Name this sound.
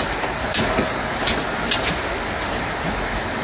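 insect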